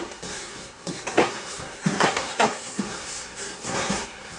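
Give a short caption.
Full-contact karate sparring: irregular slaps and thuds of bare-knuckle punches and kicks landing on bodies, mixed with the fighters' short grunting exhalations, in a small echoing room.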